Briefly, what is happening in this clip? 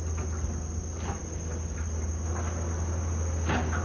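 A steady high-pitched insect drone, over the low hum of distant excavator diesel engines, with scattered knocks and clanks from the machines at work.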